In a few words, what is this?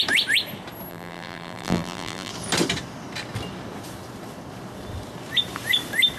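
northern cardinal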